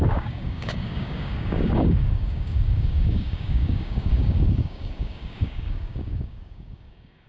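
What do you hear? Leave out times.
Wind buffeting the microphone on an open beach: a loud, low rumble that rises and falls, with a few faint clicks.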